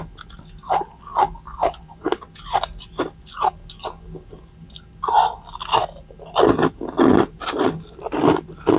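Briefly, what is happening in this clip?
Crushed ice being chewed close to a clip-on microphone.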